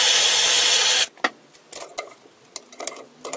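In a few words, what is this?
gas torch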